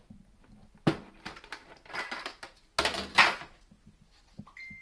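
Plastic containers and small tools clattering and knocking as they are put into a plastic bucket in a bathtub, with a few sharp knocks about a second in and the loudest near three seconds. A short steady high tone sounds near the end.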